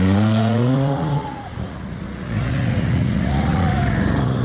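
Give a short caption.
Car engines accelerating hard past one after another. Each revs up in rising sweeps that break off and climb again as it shifts up through the gears.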